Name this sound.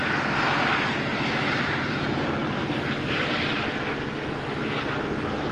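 freight train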